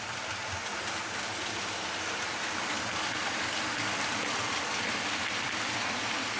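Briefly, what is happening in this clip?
An OO gauge model train runs past on the layout.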